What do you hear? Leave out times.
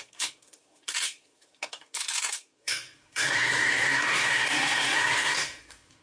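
Cordless impact driver hammering in short rapid bursts on the stairs' pivot bearing mounts, among scattered clicks and knocks of handling.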